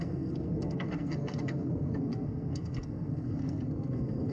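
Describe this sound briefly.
Steady low outdoor rumble with a few sharp knocks and clanks spread through it, as a heavy electric motorcycle is wrestled out of a self-locking wheel chock and rolled backward off a metal trailer.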